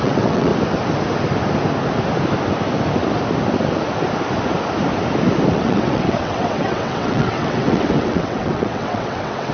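Steady rush of ocean surf breaking on a sandy beach, with wind blowing on the microphone.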